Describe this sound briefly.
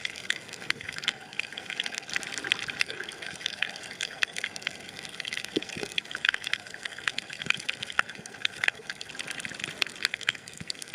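Coral reef heard underwater: a dense, unbroken crackle of countless tiny clicks, the typical sound of snapping shrimp on a reef.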